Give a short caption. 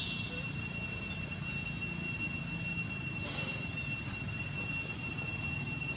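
Steady high-pitched insect drone, typical of cicadas, holding two even pitches over a constant low rumble.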